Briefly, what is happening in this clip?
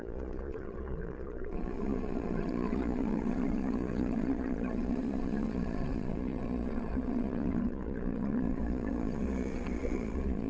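Underwater sound picked up by a submerged microphone: a steady low rumble of moving water with gurgling.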